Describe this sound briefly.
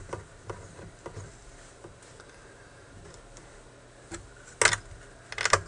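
Scattered clicks, knocks and rattles of hands handling a tube record player's chassis and wooden cabinet while it is fitted back in.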